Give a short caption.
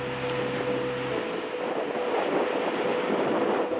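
Sea waves washing in the shallows, with wind on the microphone and a faint steady hum underneath.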